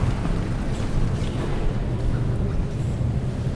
Sound postcard of the streets of Palermo on the 23rd of June. This track is a composition of different recordings made on this day in the garden of the Palazzo dei Normanni, in San Giovanni degli Eremiti, in the cathedral of Palermo and in the streets of the historical center.
Recorded on a Zoom H4N.